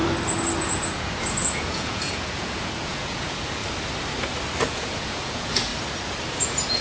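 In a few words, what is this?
bird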